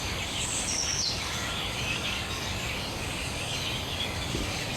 Rissen, Hamburg, Deutschland - the bird in springmood
although its about zero Celsius